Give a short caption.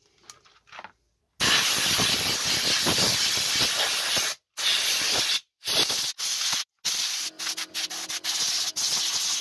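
Abrasive rubbing on an engine part, like sanding or scrubbing off old finish.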